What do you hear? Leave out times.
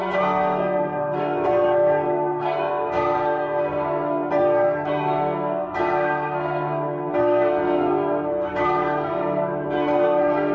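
Bronze church bells cast by Michiels of Tournai in 1957, swinging and ringing together up close in the belfry.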